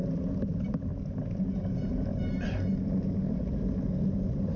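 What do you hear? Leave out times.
Steady low rumble of wind buffeting an action camera's microphone, mixed with tyre and bike noise, as a cyclocross bike is ridden at race pace over grass.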